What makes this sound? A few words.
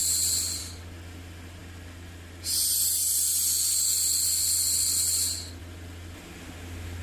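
shushing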